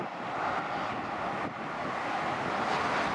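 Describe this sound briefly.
Road traffic passing close below: lorries and cars on a dual carriageway, a continuous rush of tyre and engine noise that swells and eases as each heavy truck goes by.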